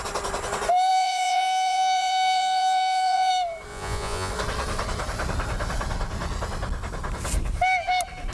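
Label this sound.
steam whistle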